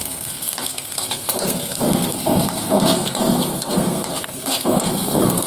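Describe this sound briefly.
Oil sizzling in a kadai as a tempering of dried red chillies, garlic, cumin seeds and black gram fries in it, with a spatula scraping and clinking against the pan now and then.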